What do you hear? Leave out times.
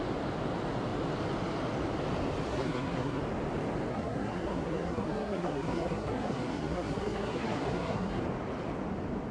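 Surf washing up and back over a sandy beach close by, with wind buffeting the microphone.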